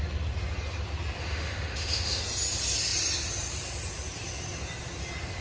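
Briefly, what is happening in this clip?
Diesel freight locomotive horn sounding the grade-crossing signal: long, long, short, long.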